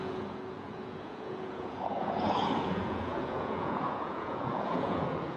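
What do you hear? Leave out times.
City street traffic.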